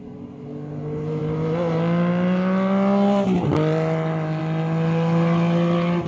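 A vehicle engine revving, its pitch climbing steadily, then breaking sharply about three and a half seconds in and running on at a steadier, lower pitch before easing off near the end.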